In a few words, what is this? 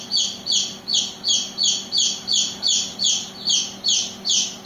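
chirping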